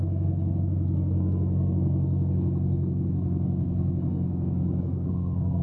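Chrysler 300C's 5.7 L Hemi V8 idling steadily just after a cold start, heard close to the exhaust tip with a deep, even exhaust note.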